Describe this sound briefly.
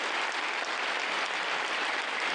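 Large audience applauding, a dense, steady clapping that runs without a break.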